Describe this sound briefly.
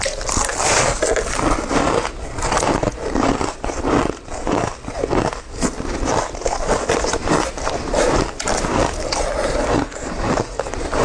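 Close-miked crunching and chewing of refrozen freezer frost ice: dense, irregular crackling crunches that go on without pause as the packed frost breaks between the teeth.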